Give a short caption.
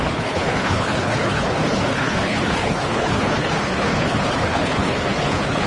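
Steady, even rush of water pouring down the Ouzoud waterfall and river.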